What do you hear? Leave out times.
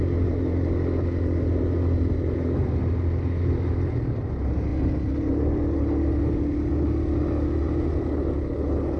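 Honda Fat Cat trail bike's small single-cylinder four-stroke engine running steadily while riding, its pitch rising and falling slightly with the throttle a few times.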